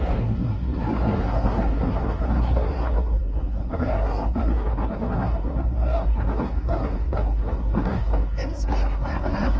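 Arrow Dynamics steel looping roller coaster train running along its track, a steady deep rumble, with riders' voices shouting over it several times.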